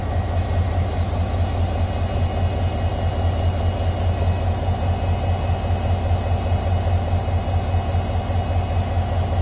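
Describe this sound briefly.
KiwiRail DFB-class diesel-electric locomotive idling with a steady, low, pulsing engine drone.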